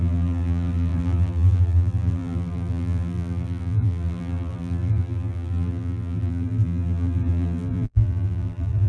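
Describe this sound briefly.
ATV engine running steadily as the quad rides along a rough dirt trail.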